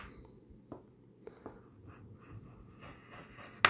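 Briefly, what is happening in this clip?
A coin scraping the latex coating off a paper scratch-off lottery ticket in short, irregular strokes, with about five sharp clicks scattered through.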